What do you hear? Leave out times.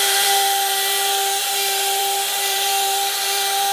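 CNC router spindle running with a steady high whine as its bit cuts a knot pattern into hardwood, with a rough cutting hiss from the wood.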